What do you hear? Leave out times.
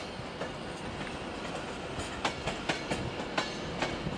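Class 390 Pendolino electric train running along the platform.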